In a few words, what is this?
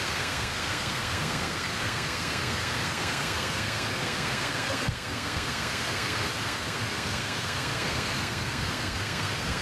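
hiss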